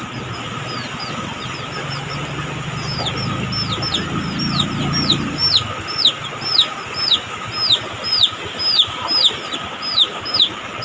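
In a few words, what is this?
rooster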